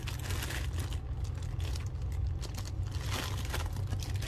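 Clear plastic bags crinkling as they are handled: a run of irregular crackles.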